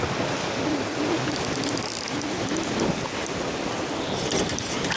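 Steady outdoor noise of wind and water, with two short runs of rapid, high clicking, about one and a half seconds in and again near the end.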